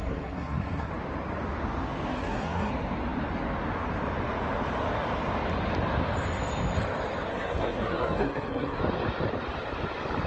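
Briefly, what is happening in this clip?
Boeing 787 jet airliner on final approach with its landing gear down, passing low overhead.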